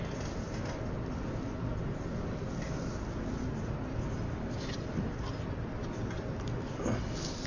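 Steady low background hum, with a few faint clicks and rustles from hands working a lantern mantle and its small metal clip. One slightly louder click comes about six and a half seconds in.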